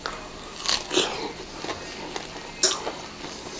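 A man biting into and chewing a slice of homemade pizza: faint mouth and chewing sounds with a few short crisp bites, the clearest about one second and three seconds in.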